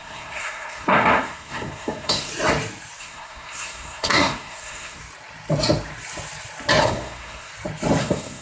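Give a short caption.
Metal spatula scraping and clanking against a steel wok as noodles are stir-fried.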